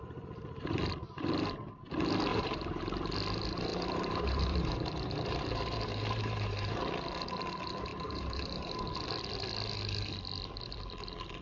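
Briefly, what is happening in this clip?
Small off-road vehicle engine running at a steady speed along a gravel trail, with a steady whine over the rumble of tyres on gravel.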